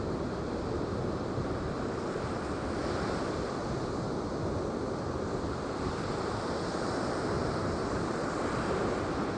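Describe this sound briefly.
Storm surf breaking and washing up a sandy beach in repeated surges, with strong wind buffeting the microphone.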